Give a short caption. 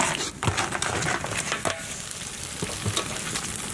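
Steel spatula scraping and knocking against a large iron kadai as a spiced onion-tomato masala is stirred and fries with a sizzle.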